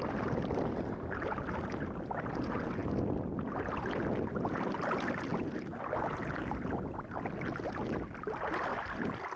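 Shallow river water sloshing and splashing steadily, rising and falling unevenly, with small droplet-like ticks.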